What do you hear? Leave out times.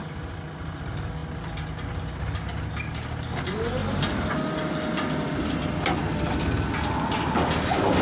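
Diesel engines of a JCB 3DX backhoe loader and a Mahindra tractor running steadily.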